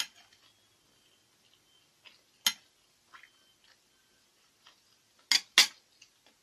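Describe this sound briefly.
A metal spoon clinking against a ceramic plate a few times.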